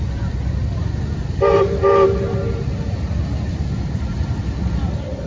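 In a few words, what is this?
whistle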